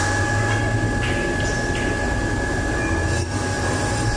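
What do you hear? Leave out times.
Steady hum of workshop machinery left running, with a constant two-note whine over a low drone.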